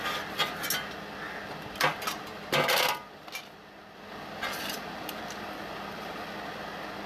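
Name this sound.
steel parts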